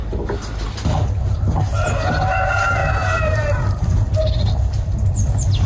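A rooster crowing once, a call of just under two seconds that rises and falls, with a few short high bird chirps near the end.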